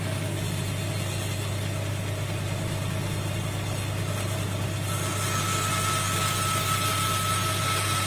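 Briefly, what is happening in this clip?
Floor-standing bandsaw running steadily.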